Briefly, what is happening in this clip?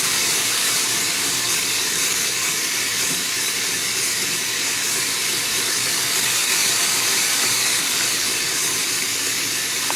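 Two LEGO XL motors driving a LEGO Technic differential at full speed: a steady, hissy whir of plastic gears meshing, with a couple of sharp clicks.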